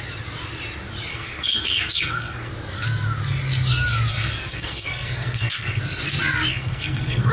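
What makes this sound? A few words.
birds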